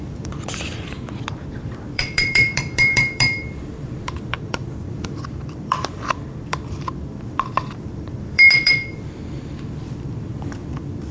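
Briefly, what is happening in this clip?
A metal spoon tapping against a small glass bowl in quick runs of clinks that ring briefly, knocking sour cream off the spoon.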